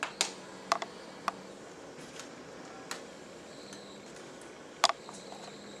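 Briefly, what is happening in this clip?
About ten scattered light clicks and taps, irregularly spaced, over a faint steady hum: close handling noise.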